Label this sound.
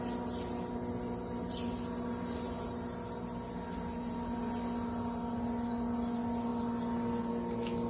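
motor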